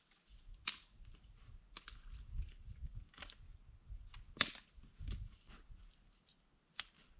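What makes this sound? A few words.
branches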